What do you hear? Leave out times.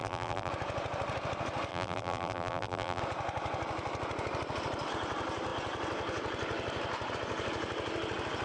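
Tractor engine running steadily under load, driving a rear-mounted rotary tiller through soil, with a rapid pounding beat.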